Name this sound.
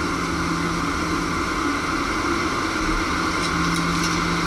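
ambience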